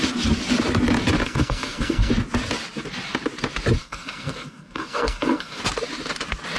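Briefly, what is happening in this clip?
Hands feeding thin wires through a car's opened centre console and handling its plastic trim: irregular rustling and crinkling with many small clicks and a few sharper knocks.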